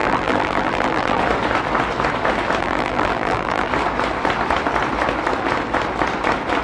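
Audience applauding: many hands clapping in a dense clatter, with the claps falling into a more even rhythm in the second half. The applause cuts off suddenly at the end.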